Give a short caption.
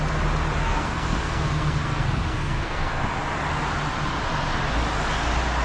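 26-ton Volvo recovery truck's diesel engine running under way while towing, with steady tyre and road noise. The engine note shifts a few times as it pulls through traffic.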